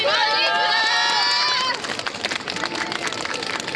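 Voices of yosakoi dancers shouting one long held call together for about two seconds; it cuts off suddenly, leaving quieter crowd noise with light clicks.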